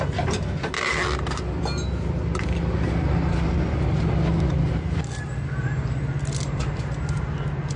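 Light metal clinks and scrapes of truck suspension parts and tools being handled, with one louder scrape about a second in, over a steady low mechanical hum.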